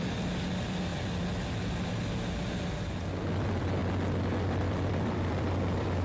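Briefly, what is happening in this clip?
Jet airliner cabin noise heard from a window seat: a loud, steady rush of engines and airflow over a low hum.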